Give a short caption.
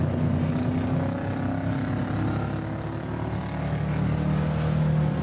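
Vintage racing car engines running hard as cars pass one after another through a corner, the engine pitch gliding up as they accelerate.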